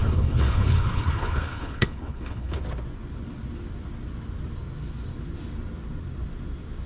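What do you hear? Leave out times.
Semi-truck's diesel engine running with a heavy low rumble while driving.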